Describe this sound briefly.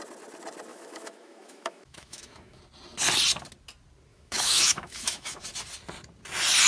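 Knife blade rubbing on a sharpening stone in steady, even strokes.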